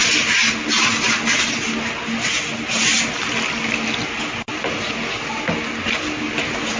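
Soft swishes and scrapes of a plastic spatula mixing water into flour in a plastic bowl, a few short strokes near the start and about two and a half seconds in, over a faint steady hum.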